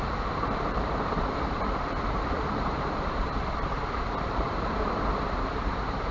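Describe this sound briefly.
Steady background noise: an even hiss with a low rumble, with no distinct events.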